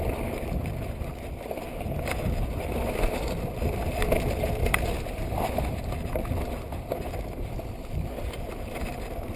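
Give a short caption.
Mountain bike descending a rough dirt trail at speed: a steady rumble of tyres on dirt and wind on the microphone, with scattered sharp knocks and rattles as the bike goes over bumps.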